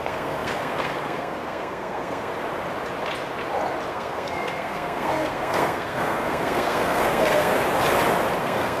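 Steady, fairly loud background noise of a large room, with a few faint clicks and no speech.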